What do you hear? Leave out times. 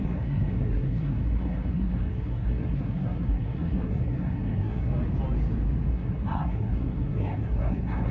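Steady low roar inside the cabin of an Airbus A319 airliner, its engines and the rushing airflow heard from a window seat over the wing as it descends. Indistinct passenger voices murmur underneath.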